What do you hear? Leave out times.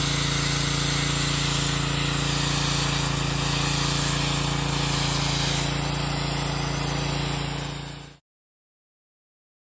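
Ryobi 2900 PSI gas pressure washer's 212 cc engine running under load while the wand sprays water against a cinder-block wall, a steady engine note under the hiss of the spray.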